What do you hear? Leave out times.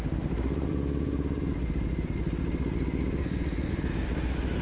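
Kawasaki Ninja 400's parallel-twin engine heard from on the bike while riding.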